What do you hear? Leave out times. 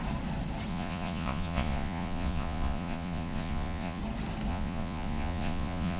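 A hand mixing chicken legs in a thick, wet masala batter in a steel bowl: faint soft patting and stirring sounds with a few light clicks, over a steady low hum.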